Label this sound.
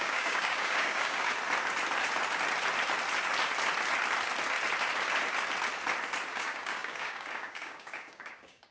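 applause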